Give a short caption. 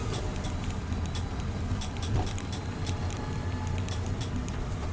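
BMW sedan's engine running and revving as the car drifts, its pitch rising and falling.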